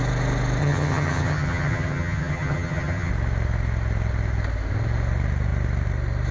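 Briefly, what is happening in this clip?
Triumph Bonneville T120's parallel-twin engine pulling hard, its pitch climbing as the bike accelerates.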